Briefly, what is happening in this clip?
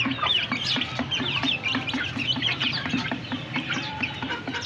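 A group of young Aseel chickens peeping constantly in quick, high chirps.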